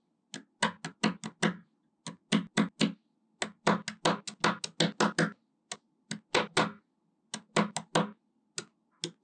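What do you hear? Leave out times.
Small metal magnetic balls clicking as they snap onto one another, in quick clusters of sharp clicks.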